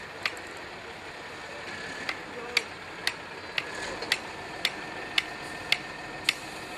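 Off-road trial truck running slowly as it crawls over a sand hump: a steady low engine rumble. Over it is a sharp, regular click about twice a second.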